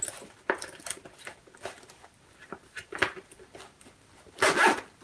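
Zipper on the removable PVC liner of a soft-sided nylon cooler being worked closed by hand in short tugs, with small ticks and rasps, then two longer, louder zip pulls near the end.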